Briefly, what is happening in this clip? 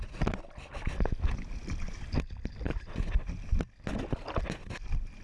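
Kayak being paddled.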